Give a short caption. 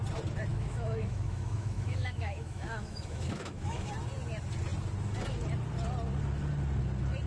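A woman talking over the steady low drone of a motor vehicle's engine, heard from inside the moving vehicle.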